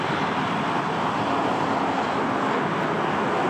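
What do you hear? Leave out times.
Airbus A380's four jet engines running at low taxi power as the airliner rolls slowly along the runway, giving a steady, even rush of engine noise.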